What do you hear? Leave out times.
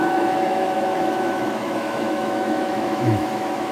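Hair dryer running steadily on low speed, blowing into a duct.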